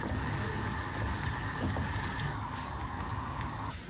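Water running steadily from a tap into a sink, shut off about three and a half seconds in.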